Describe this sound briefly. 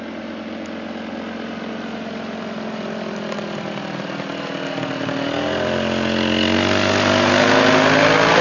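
Engine and propeller of a powered paraglider trike droning as it flies low overhead.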